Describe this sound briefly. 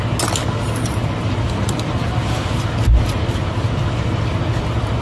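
Small metal parts and tweezers clicking and tapping against a phone's plastic midframe and metal shield, scattered and irregular, over a steady low hum.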